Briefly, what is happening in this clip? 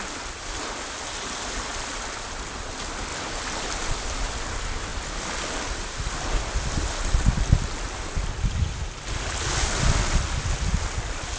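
Small waves lapping and washing onto a sandy shore among rocks in a steady wash.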